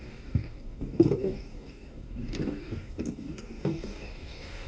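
Scattered knocks and clicks of a fishing rod and tackle being handled against a small plastic boat's hull, about five in a few seconds, over a low rumble.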